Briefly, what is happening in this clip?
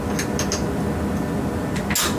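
Light clicks and taps of a metal pointer being fitted by hand into an industrial robot arm's gripper.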